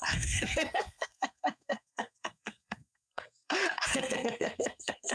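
A person laughing in rapid, short bursts, about five a second, for roughly three seconds; after a brief pause a second bout of laughter follows.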